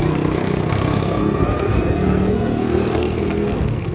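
An engine running steadily, its pitch rising slowly.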